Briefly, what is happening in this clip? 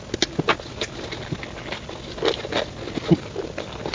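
Irregular plastic clicks, taps and rustling as a GoPro camera in its clear housing is worked free of its plastic packaging mount.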